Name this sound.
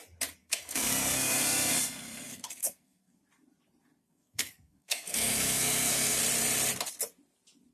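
sewing machine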